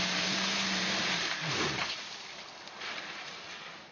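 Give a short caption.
Off-road 4x4 engine held at high revs while climbing a loose-rock slope, its pitch wavering up and down with the throttle.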